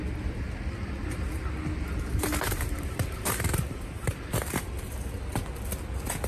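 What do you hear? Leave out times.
Irregular crunching footsteps breaking through a crust of icy snow.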